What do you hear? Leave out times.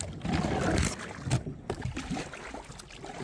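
A kayak being paddled and pushed through floating debris, with irregular scraping, splashing and knocking against the hull.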